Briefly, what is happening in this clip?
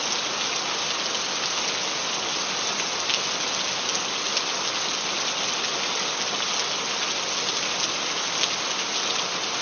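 Steady rain falling, an even hiss with the fine patter of individual drops.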